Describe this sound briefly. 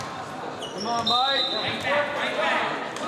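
Volleyball being played in a gymnasium: the ball smacks off hands and the hardwood floor again and again, with players and spectators shouting, all echoing in the large hall.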